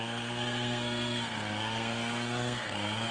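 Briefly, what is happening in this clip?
Two-stroke chainsaw running under load as it cuts through a log.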